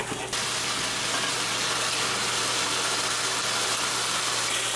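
Tomato sauce sizzling steadily in a frying pan, an even hiss, with a faint steady low hum beneath.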